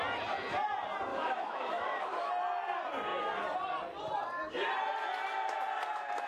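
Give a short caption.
Players and a small crowd of spectators shouting during play.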